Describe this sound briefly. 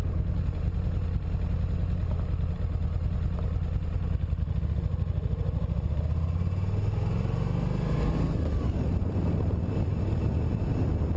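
Motorcycle engine running low and steady.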